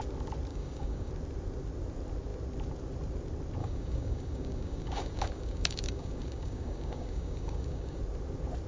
Spree, Plänterwald, Berlin - ice cracks, river side ambience
Plänterwald, Berlin, river Spree, cracking ice, cold winter Sunday afternoon
(Sony PCM D50, DPA4060)
26 January 2014, ~16:00